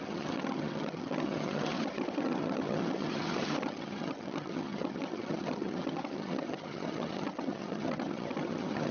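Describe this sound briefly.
Fireworks display.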